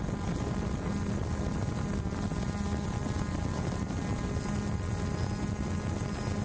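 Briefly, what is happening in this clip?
Hubsan H109S quadcopter's motors and propellers whirring steadily in flight, close to the mic with a broad rush of air under a held multi-pitched whine.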